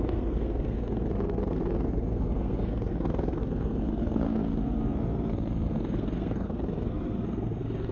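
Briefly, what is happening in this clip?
Steady low wind rumble buffeting the camera's microphone over open water.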